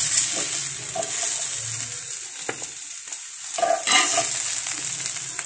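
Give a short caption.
Bitter gourd and potato stir-fry sizzling in a nonstick pan as a steel spoon scrapes it up and scoops it out, with sharp clicks of the spoon against the pan and plate several times.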